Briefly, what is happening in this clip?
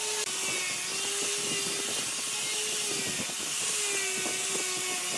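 Angle grinder fitted with a sanding disc running steadily while the disc sands the face of a wooden tabletop: a constant motor whine over a rough rubbing hiss, the whine wavering slightly in pitch.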